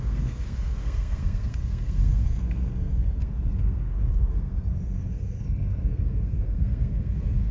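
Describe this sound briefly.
Steady low rumble of a car driving along a wet road, heard from inside the car.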